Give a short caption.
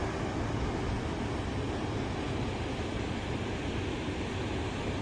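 Engines of a Plasser & Theurer RM900 high-output ballast cleaning machine running with a steady drone.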